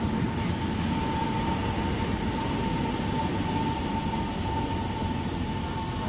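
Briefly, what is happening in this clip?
Taiwan Railways EMU700 electric multiple unit pulling into a station and slowing.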